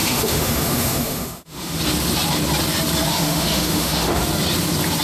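Curry gravy sizzling and bubbling in a black iron wok while a long metal ladle stirs it and scrapes the pan. The sound drops out sharply for a moment about one and a half seconds in.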